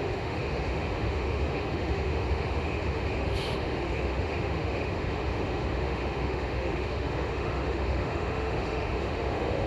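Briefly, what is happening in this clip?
Steady outdoor background noise: an even hiss over a low, unsteady rumble.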